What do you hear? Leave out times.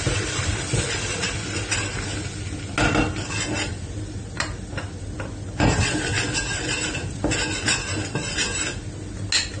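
Butter sizzling in a stainless steel pot as flour is poured in.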